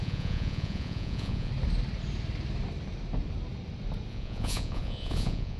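A steady low rumble, like road traffic, with a few sharp smacks near the end, spaced less than a second apart: boxing gloves landing during sparring.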